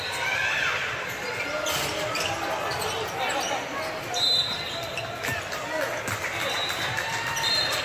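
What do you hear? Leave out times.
Basketball being bounced and played on a hardwood gym floor, with indistinct players' and spectators' voices echoing through a large hall. Several brief high-pitched squeaks come and go throughout.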